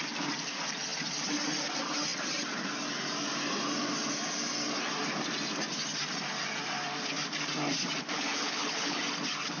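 High-pressure water jet from a pressure-washer gun with a 0-degree nozzle, blasting grime off a vehicle's front and the ground: a loud, steady hiss of spray. Under it is the steady hum of the Ryobi 2500 induction-motor pressure washer running under load.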